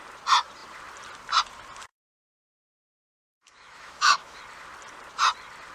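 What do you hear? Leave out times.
Egyptian goose calling.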